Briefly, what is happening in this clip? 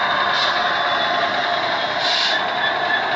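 Model Class 66 diesel locomotive's DCC sound decoder playing a Class 66 engine sound through a bass-reflex speaker and a small phone speaker as the model runs away with its freight wagons, slowly getting quieter.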